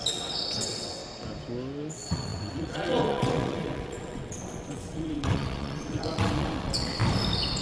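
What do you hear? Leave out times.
Basketball bouncing on a hardwood gym floor, with sneakers squeaking in short high-pitched chirps and players' indistinct shouts, all echoing in a large hall.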